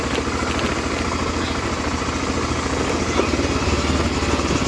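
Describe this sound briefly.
Vehicle engine running steadily while driving along an unpaved gravel road, with wind and road noise.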